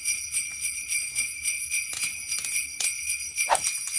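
Sleigh bells jingling, shaken in a steady rhythm of several shakes a second with a bright ringing that carries between shakes. A single sharper knock sounds a little before the end.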